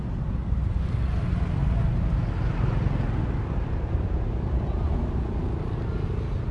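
Steady low rumble of outdoor road traffic, cars and motorbikes passing.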